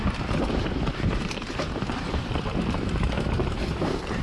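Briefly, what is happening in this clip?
Mountain bike ridden downhill on a dirt forest trail: wind buffeting the bike-mounted camera's microphone, with tyre roll and rattle from the bike over the rough ground.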